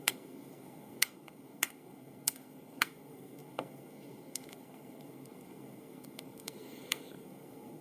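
Micro Phillips screwdriver clicking against the tiny screws and steel midframe of an iPhone 4 as the screws are backed out: a string of short, sharp clicks, about seven in the first four seconds and one more near the end, over a faint steady hum.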